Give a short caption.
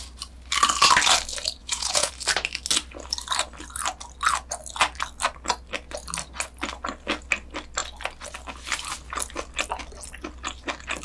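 Close-miked chewing of raw dotted gizzard shad sashimi eaten bones and all: a dense run of rapid, crisp crunches as the small bones break.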